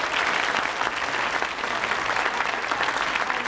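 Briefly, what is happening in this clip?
A large audience applauding, many hands clapping at once in a steady, dense patter.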